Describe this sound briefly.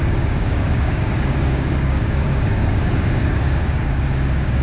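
Beechcraft Musketeer's piston engine and propeller running steadily in flight, heard inside the cabin as a loud, constant low hum with rushing noise over it.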